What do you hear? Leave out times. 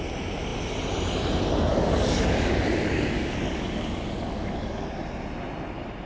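A car driving past on a snow-packed road.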